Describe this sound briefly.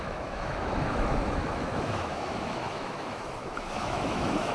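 Sea surf washing onto the beach in a steady rush, with wind buffeting the microphone.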